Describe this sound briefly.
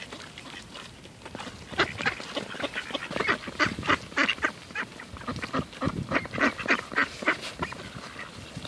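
A flock of mallards quacking in bursts of quick, short calls while they feed, with quieter spells between the bursts.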